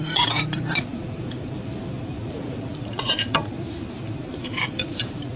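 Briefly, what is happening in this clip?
Spoons clinking and scraping against plates as two people eat soup, a scatter of short, irregular taps.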